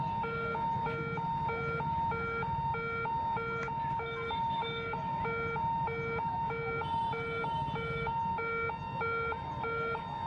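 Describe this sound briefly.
Level crossing warning hooter beeping in a fast, even pulse of one pitched tone, the signal that the gate is being closed for a train.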